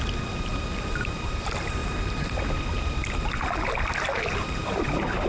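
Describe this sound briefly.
Paddle strokes in river water beside a small Sun Dolphin sit-on fishing kayak, with a few light knocks.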